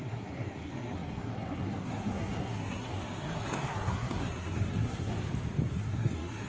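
Road traffic: a steady hum of engines and tyres, swelling as a vehicle passes close about halfway through, with a couple of short thumps a little later.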